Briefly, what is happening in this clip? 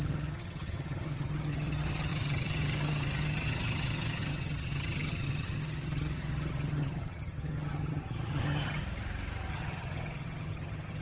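Small step-through motorbike engine running steadily as it is ridden over a rough dirt track, a constant low rumble throughout.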